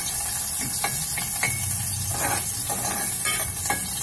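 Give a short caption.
Chopped meat frying in a hot pan, sizzling steadily, while a utensil stirs it with light clicks and scrapes against the pan.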